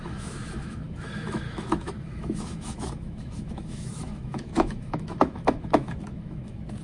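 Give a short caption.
Handling noises from a Roomba i7 robot vacuum being cleaned by hand: faint scraping.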